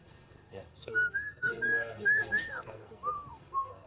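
A person whistling a short tune: it starts about a second in with a few held notes high up, then steps down to lower notes near the end.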